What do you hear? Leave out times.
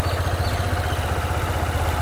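Honda Hornet's single-cylinder motorcycle engine running steadily at low revs.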